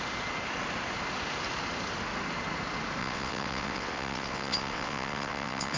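Steady city road traffic: cars driving through a junction, with low rumble throughout. A few brief sharp clicks come about four and a half and five and a half seconds in.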